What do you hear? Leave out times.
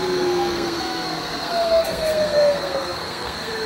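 Bombardier Flexity Berlin tram running, heard from inside the passenger compartment: a steady rumble of the wheels on the track with an electric drive whine that slowly falls in pitch, over a thin high steady tone.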